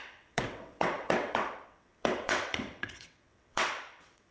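Rubber mallet striking the front end cover of a Dayton 2 hp electric motor about ten times in uneven groups, each blow ringing briefly, driving the cover home over the new front bearing.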